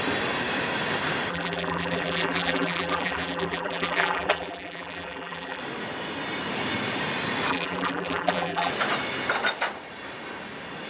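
Coal hopper cars rolling past on the rails: a steady rush of wheel and rail noise, with clusters of clacks from wheels passing over rail joints about four seconds in and again near the end.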